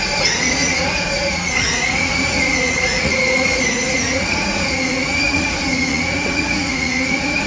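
The electric drive motors of a Kidzone 6V ride-on bumper car whine steadily as it drives and turns, the pitch wavering slightly with the load.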